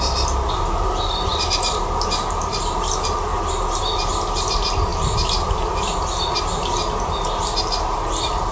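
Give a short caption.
Natural ambience: small creatures give rapid, high chirps and buzzy trills again and again, over a steady low hiss.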